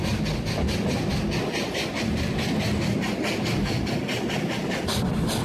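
Steam Locomotive 40's exhaust chuffing at an even beat of about three to four a second, over the steady rumble of the moving train; the chuffs grow louder about four and a half seconds in.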